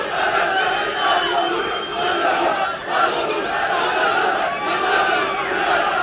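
A large rally crowd shouting and cheering, many voices overlapping at once, with a few thin high whistles.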